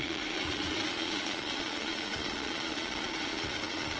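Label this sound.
mixer grinder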